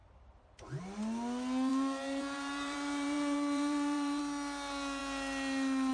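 Novital Davide 4V electric grain mill switched on with a click: its motor spins up in a rising whine over about a second, then runs at a steady pitch with the hopper empty.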